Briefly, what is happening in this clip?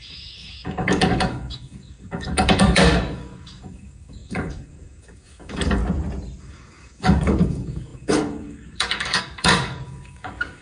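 Irregular metal clanks, knocks and scrapes from a tractor's three-point hitch top link as it is turned out on its threads and handled up to the plow mast.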